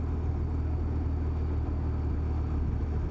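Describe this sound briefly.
BMW motorcycle engine running steadily at cruising speed, heard from the rider's seat with wind and road noise, a constant low drone that holds its level.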